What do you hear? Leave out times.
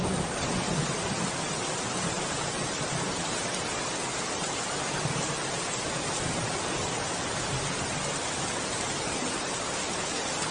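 Steady heavy rain falling, with low rumbles of distant thunder swelling up several times.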